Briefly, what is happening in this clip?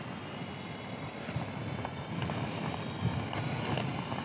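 Electric inline skates rolling on asphalt.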